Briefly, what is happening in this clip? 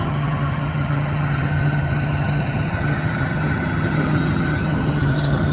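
JCB Fastrac tractor's diesel engine running steadily under load as it pulls a Kuhn maize precision seed drill through the field, a steady low hum.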